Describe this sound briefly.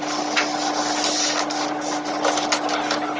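Cardboard jigsaw puzzle pieces clicking against each other and the table top as hands sift and sort through piles of them: many small, irregular, quiet clicks over a faint steady hum.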